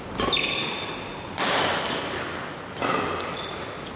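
Badminton rackets striking a shuttlecock in a doubles rally: four sharp smacks about a second and a half apart, each ringing briefly in the hall. Short high squeaks of court shoes come between the hits.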